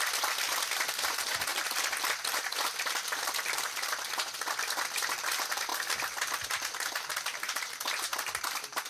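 An audience clapping in a steady round of applause.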